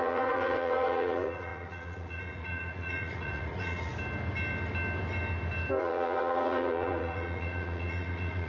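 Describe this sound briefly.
Diesel freight locomotive's multi-note air horn sounding two long blasts and a short one, the opening of the long-long-short-long grade-crossing signal as it approaches the crossing. Under the horn is the steady low rumble of the locomotive's engine.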